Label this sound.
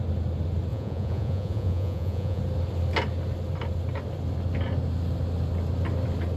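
excavator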